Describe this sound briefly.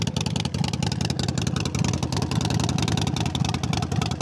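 Harley-Davidson Sportster 1200 Forty-Eight's air-cooled V-twin running loud through its exhaust.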